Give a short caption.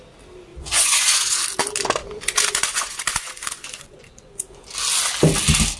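Gas hissing in two bursts as an airsoft gas blowback pistol's magazine is charged.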